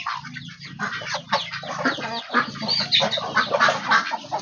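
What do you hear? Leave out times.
Chickens clucking in a mixed farmyard flock of chickens, ducks and geese, the calls thick and overlapping throughout.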